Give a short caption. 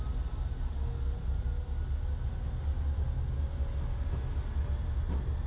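Coupled Pragoimex T3R.EV trams running between stops, heard from the cab: a steady low rumble of wheels on rail with scattered clicks.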